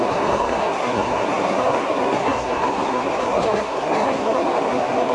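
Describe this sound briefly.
Wooden carriage of the Sóller narrow-gauge railway running at speed, heard at an open window: a steady rumble of the train with the clickety-clack of wheels over rail joints.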